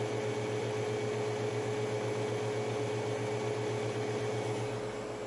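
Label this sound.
vacuum cleaner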